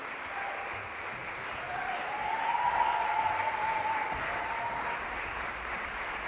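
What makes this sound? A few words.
audience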